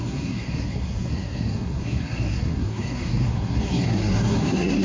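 Double-stack intermodal container cars of a CSX freight train rolling past: a steady rumble of steel wheels on rail, growing slightly louder toward the end.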